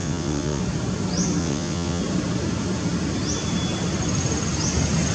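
Forest ambience: a steady high insect drone, with several calls swelling up in pitch as they start, over a steady low rumble.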